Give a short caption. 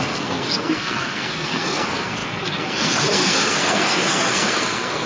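Small waves lapping and washing up onto a sandy beach.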